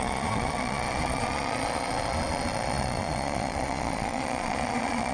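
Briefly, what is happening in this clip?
Onboard sound of an RC car driving on asphalt: its motor whine rising and falling with the throttle over the rumble of its tyres and drivetrain on the pavement.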